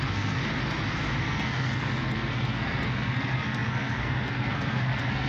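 Steady car engine hum and road noise, heard from inside a car's cabin.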